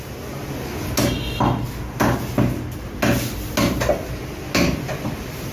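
Meat cleaver chopping beef on a wooden chopping block: about eight sharp chops, roughly two a second, beginning about a second in.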